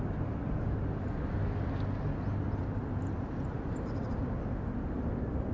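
Steady low rumble of distant vehicle noise, with faint, short, high bird chirps several times in the middle.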